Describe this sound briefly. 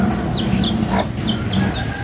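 Birds chirping.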